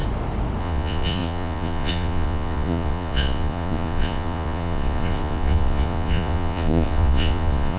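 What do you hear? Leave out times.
Glass fluorescent tubes clinking lightly against each other and the plasma ball's glass globe as they are handled: about a dozen small, irregularly spaced clinks with a brief ring.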